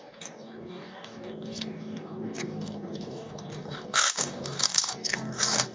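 Close-up eating sounds: a mouth chewing, then several loud crunchy bites of crisp food a little past halfway, over a low steady hum in the first part.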